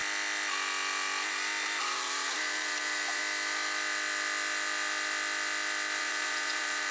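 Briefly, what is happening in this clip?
Loader tractor's engine running, pitched up into a loud, steady high buzz.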